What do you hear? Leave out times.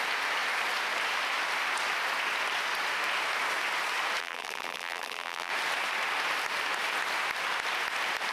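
Audience applauding steadily and without a break.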